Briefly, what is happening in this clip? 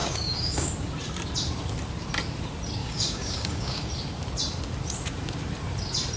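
Light, irregular clicks and knocks of wooden poles being handled and lashed together with vine, over birds chirping in the forest.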